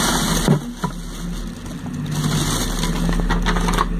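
Plastic wrap rustling and crinkling as a plastic-wrapped bucket is handled, with one sharp knock about a second in. A low steady hum sits underneath.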